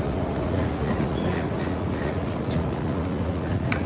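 Steady street ambience with a low hum of traffic. One sharp click comes shortly before the end.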